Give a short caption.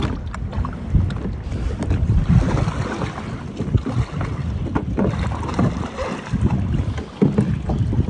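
Water splashing and sloshing as a capsized plastic sit-on-top fishing kayak is rolled upright.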